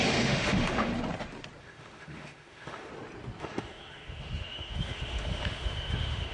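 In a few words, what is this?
footsteps and birds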